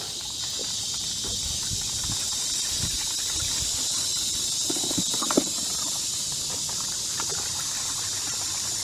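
Steady outdoor insect chorus, a continuous high-pitched buzz, with a few faint scattered knocks in the middle, the sharpest about five seconds in.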